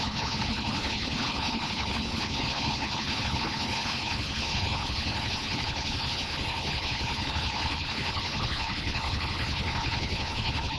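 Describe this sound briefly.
Homemade band sawmill running steadily, its blade ripping lengthwise through a plank of wadang wood, with a steady whine over a low motor drone.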